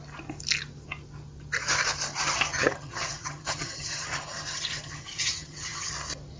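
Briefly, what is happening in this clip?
Close-up mouth sounds of a person chewing food, with soft wet clicks.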